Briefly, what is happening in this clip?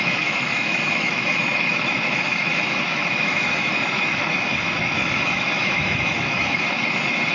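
Handheld gas brazing torch flame burning steadily against copper pipe joints, heating the brazed joints of an air-conditioner filter drier to unsolder it for replacement.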